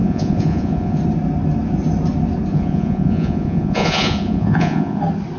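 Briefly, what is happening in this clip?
Electric kettle heating water, giving a steady low rumbling hiss.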